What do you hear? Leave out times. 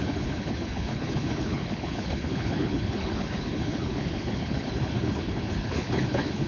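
Empty coal hopper cars of a freight train rolling past, a steady rumble of steel wheels on the rails.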